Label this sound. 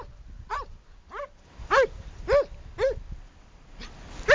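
dog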